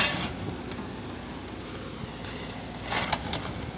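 Crawler excavator's diesel engine running steadily. There is a short loud noise right at the start and a smaller one about three seconds in.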